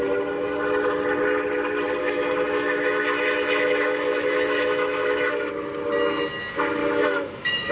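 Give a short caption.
Santa Fe 3751's chime steam whistle blowing as the steam locomotive approaches.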